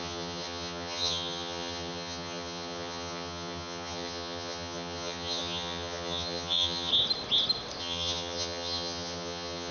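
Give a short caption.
Birds singing in short rapid trills, heard several times, over a campfire crackling with scattered sharp pops.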